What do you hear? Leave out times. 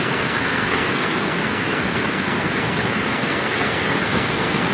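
Steady rushing noise of ocean surf.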